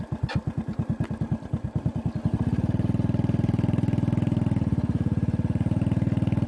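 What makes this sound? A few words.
motorcycle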